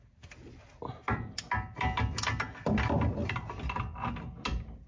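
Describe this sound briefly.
Hand tools clanking and knocking on a car's front brake caliper: a socket ratchet and a long breaker bar being picked up and fitted onto the caliper bolts. The thunks and clatters come irregularly, with quiet gaps between.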